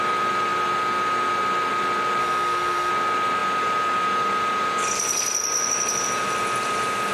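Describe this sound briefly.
Milling machine spindle running steadily with a constant whine as a twist drill feeds down into a metal block.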